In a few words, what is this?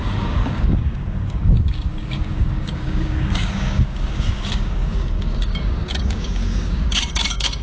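scraper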